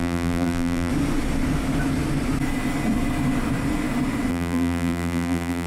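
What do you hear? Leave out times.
Creality K1C 3D printer running a print at full speed: its cooling fans whir steadily under the sound of the stepper motors and belts moving the printhead rapidly back and forth, with a steady low hum and a thin high tone.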